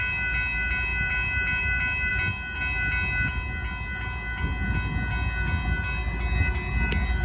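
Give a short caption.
Railroad grade-crossing warning bell ringing rapidly and steadily. Under it.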